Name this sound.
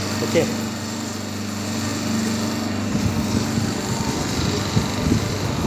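hydraulic pump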